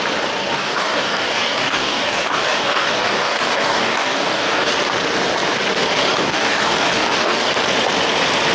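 Steady street hiss of car traffic, swelling a little as a car passes close near the end, with scattered light clicks.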